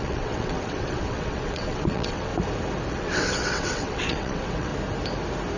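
A budgerigar in a wire cage: a few faint clicks and scratches, with a short soft rustle a little after three seconds, over steady quiet room noise.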